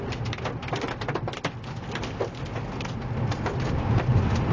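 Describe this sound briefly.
Heavy rain and hail pelting the car's roof and windshield, heard from inside the car as a dense, continuous clatter. The car's engine hums steadily underneath.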